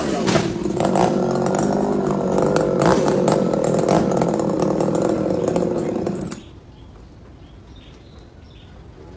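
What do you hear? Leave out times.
Chainsaw engine running and revving up and down in surges as it cuts into tree limbs.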